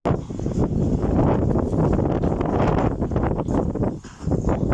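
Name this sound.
wind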